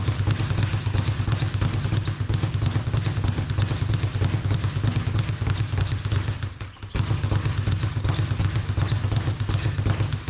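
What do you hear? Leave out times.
Speed bag punched in a rapid, continuous rhythm, the bag rattling against the rebound board.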